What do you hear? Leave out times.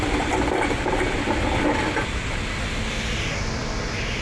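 Steady low rumble of the crane's engine running.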